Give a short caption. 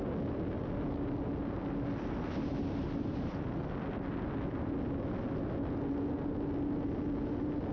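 Green Kawasaki sport motorcycle's engine running at high highway speed under heavy wind rush on the microphone.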